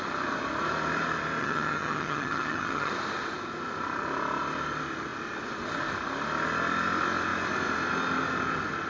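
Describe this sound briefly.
Can-Am ATV's V-twin engine running under way on a rough dirt trail, its note rising and falling with the throttle. A few short low thumps come through as the machine rides over bumps.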